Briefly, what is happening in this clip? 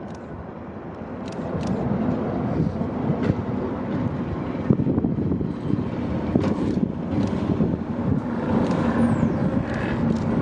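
Diesel locomotive engine running as the locomotive approaches slowly, growing steadily louder.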